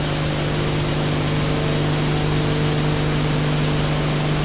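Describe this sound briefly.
Steady low electrical hum over even hiss, with nothing else: the noise floor of an old analog videotape transfer.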